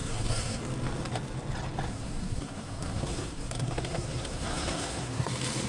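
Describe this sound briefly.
Ground-beef burger patties sizzling on a grill directly over hot charcoal, a steady hiss with scattered crackles.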